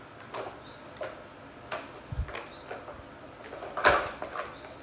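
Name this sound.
toy truck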